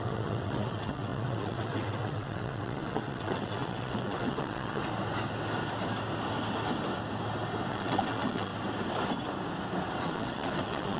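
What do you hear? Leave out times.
Pakistan Railways Tezgam express passenger coaches rolling past close by: a steady rumble with wheels clicking over the rail joints.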